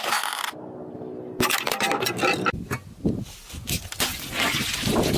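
A car tyre rolling over objects on the road and crushing them. About a second and a half in a dense run of crunches and crackles starts suddenly, followed by heavier, irregular crushing noise.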